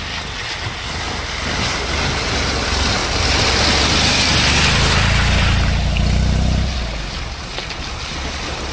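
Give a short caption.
Ural sidecar motorcycle's flat-twin engine running while riding, under a steady rush of wind and water noise, as the bike splashes through a shallow river.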